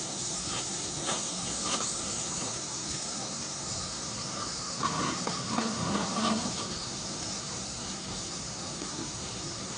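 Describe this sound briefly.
A steady high-pitched insect chorus.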